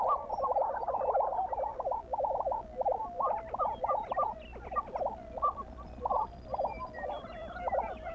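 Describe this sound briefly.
Lesser prairie chicken males calling in courtship display on a lek: a dense chorus of many short, rapid, overlapping bubbling and clucking notes.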